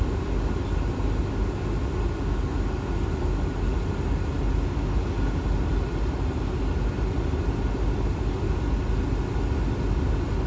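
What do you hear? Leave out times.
Alsthom diesel-electric locomotive idling close by with a steady low rumble.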